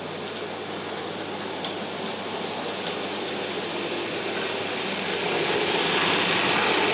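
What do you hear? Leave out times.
Model freight train of boxcars and coal-loaded open wagons rolling along the track, the wheels running on the rails.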